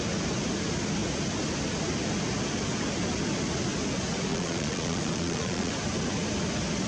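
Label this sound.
weir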